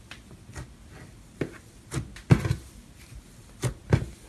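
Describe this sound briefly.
Green foam slime with sprinkle beads being stretched, pulled apart and squeezed by hand, giving irregular crackles and pops with soft squishes. The pops come one or two at a time.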